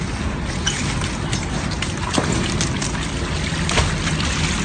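Water sloshing and splashing as salted napa cabbage is rinsed by hand in tubs of water, over a steady low rush, with a few light knocks from the handling.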